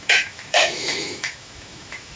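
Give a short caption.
Small Phillips screwdriver working at the retaining screws in the plastic underside of an OO gauge model train car, with hands handling the plastic body: faint scattered sharp clicks and soft rubbing.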